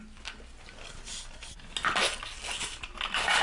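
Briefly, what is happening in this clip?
Close-miked chewing of crunchy hot Cheeto-crusted fried food, with soft scattered mouth clicks.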